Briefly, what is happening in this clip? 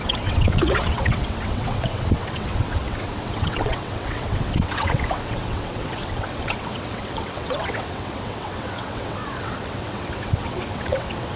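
Small waves lapping and slapping against the lake shore.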